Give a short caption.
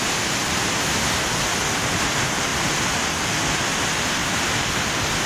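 Steady rush of a fast white-water mountain stream.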